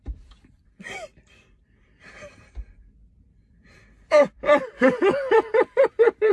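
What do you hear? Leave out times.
Young people laughing.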